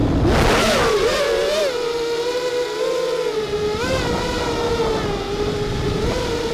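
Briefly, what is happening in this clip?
FPV quadcopter's electric motors and propellers whining. The pitch swoops up and down with throttle changes.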